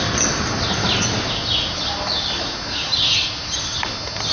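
Birds chirping: short falling chirps repeated about twice a second, with one sharp tick about four seconds in.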